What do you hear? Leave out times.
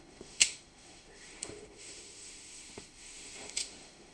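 Small steel screws clicking sharply onto a copper coin as it is held near them and they jump to it.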